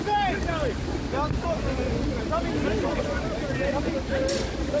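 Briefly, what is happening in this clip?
Footballers' voices shouting calls to each other across the pitch.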